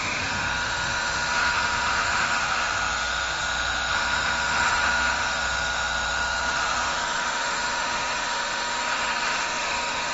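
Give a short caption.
Wahl Magic Clip cordless hair clippers running with a steady buzz as they trim a beard under the chin.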